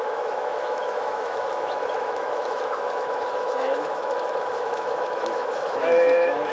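Steady hum with a thin high whine from the boat's motor as it moves slowly along the canal. A person's voice sounds briefly about six seconds in.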